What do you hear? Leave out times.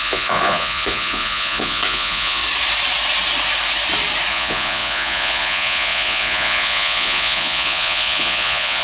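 Onions, ginger-garlic paste and chopped tomatoes frying in oil in a pressure cooker pan: a steady sizzling hiss. It is stirred with a wooden spoon, with a few short knocks against the pan.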